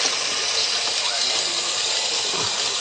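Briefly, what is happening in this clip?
Lionel O-gauge steam locomotive running on the track, its sound system giving a steady steam hiss.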